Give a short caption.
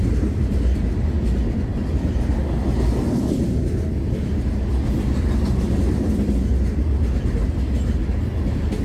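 Loaded covered hopper cars of a sand train rolling past: a steady rumble of steel wheels on rail, with repeated clickety-clack as the wheels cross rail joints.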